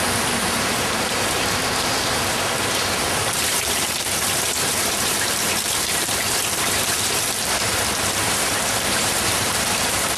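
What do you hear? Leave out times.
Water dripping and trickling from a seep in a rock overhang into a small pool, a fine patter of drops.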